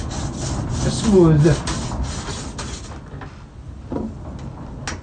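Hand file worked in long strokes along the rough dovetail of a sled's quick-change runner rail, smoothing out burrs. The filing stops about three seconds in, and a single click follows near the end.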